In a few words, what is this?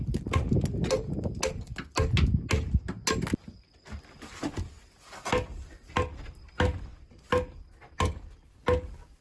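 wood chopping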